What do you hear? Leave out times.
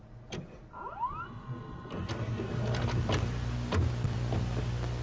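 Videocassette player mechanism clicking and whirring as it goes into playback.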